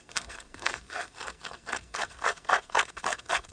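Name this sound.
campfire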